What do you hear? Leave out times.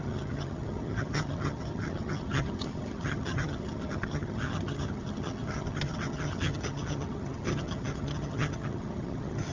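Fountain pen nib scratching on paper as Chinese characters are written: short, irregular strokes in quick clusters with brief pauses between characters.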